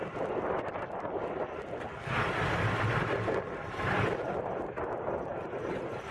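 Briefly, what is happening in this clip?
Open jeep driving over a rough dirt trail: its engine running under heavy wind buffeting on the microphone.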